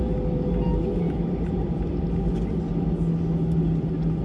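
Cabin noise of an Airbus A320 taxiing: a steady low rumble of the engines at idle, with a steady low hum and a fainter higher tone that fades out about a second in.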